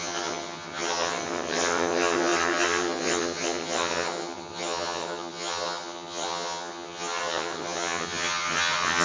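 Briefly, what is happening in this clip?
Traxxas X-Maxx 8S RC monster truck's stock 1200 kV Velineon brushless motor and drivetrain whining, the pitch rising and falling over and over with the throttle as it drifts with its tyres spinning on ice and snow.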